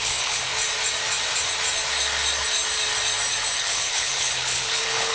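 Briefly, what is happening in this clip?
High-speed die grinder cutting the aluminium ports of a cylinder head: a steady high whine over a harsh grinding hiss.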